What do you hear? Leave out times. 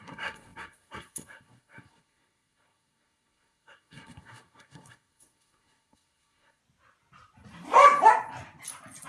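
Small dogs playing and tussling.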